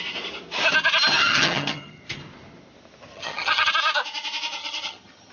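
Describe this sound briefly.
Young Kiko goats bleating several times in loud, wavering calls.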